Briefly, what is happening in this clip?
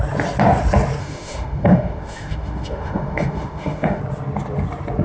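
Irregular knocks and taps of kitchen work at a counter, like utensils and hands handling dough and dishes.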